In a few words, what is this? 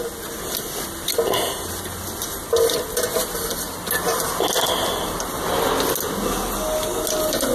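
brake cable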